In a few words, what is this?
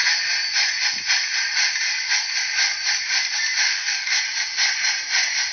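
model train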